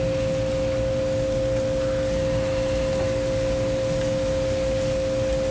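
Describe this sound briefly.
A steady pure drone tone, unchanging and faint, with weaker steady tones below and above it: a sustained background tone track.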